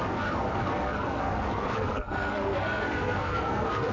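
Police car siren in a fast yelp that changes about one and a half seconds in to a slow wail, rising and then starting to fall, over a steady rumble of engine and road noise. The sound cuts out for an instant about two seconds in.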